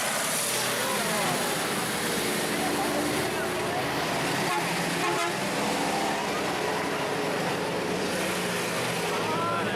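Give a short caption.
A World War II tank's engine running as it moves slowly past close by, a deep steady drone under crowd chatter.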